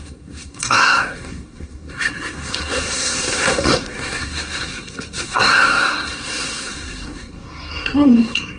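A woman sniffling and breathing hard through a nose burning from a super-hot chili chip, with a few sharp sniffs, the loudest about five and a half seconds in. Near the end a spoon knocks against a small plastic cup.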